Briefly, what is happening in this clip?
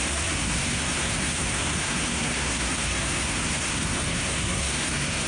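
Water pouring through the gates of a concrete dam and crashing into the river below: a loud, steady rush of falling water.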